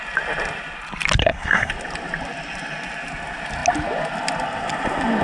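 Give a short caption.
Sea water heard from just below the surface: a steady hiss with scattered faint clicks.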